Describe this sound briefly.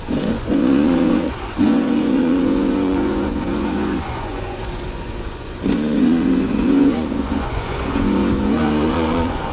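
Rieju MR 300 Pro's 300 cc two-stroke single-cylinder engine revving up and down over and over as the dirt bike is ridden.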